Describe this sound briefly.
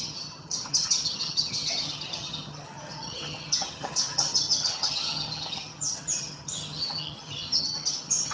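Caged Javan bushlark (branjangan, parva form) singing a rapid, unbroken stream of high chirps and trills.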